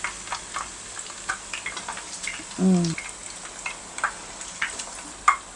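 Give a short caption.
Peeled hard-boiled eggs deep-frying in hot oil: a steady sizzle full of crackles and spattering pops.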